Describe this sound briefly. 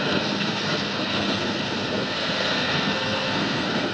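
John Deere S690i combine harvester working through wheat: a steady, loud engine drone mixed with the rushing clatter of the header and threshing machinery, with a constant low hum underneath.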